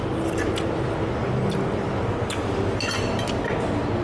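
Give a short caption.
Cutlery and dishes clicking and clinking now and then during a meal.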